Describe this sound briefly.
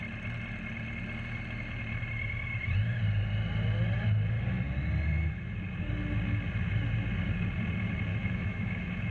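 Motorcycle engine running steadily while riding in a large group of motorcycles, with heavy wind rumble on the microphone.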